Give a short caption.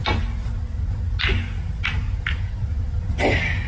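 Snooker balls clicking.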